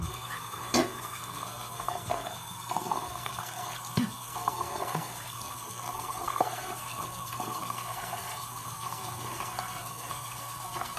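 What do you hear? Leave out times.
Bathroom sink tap running, with water splashing into the basin and a few small knocks against the counter.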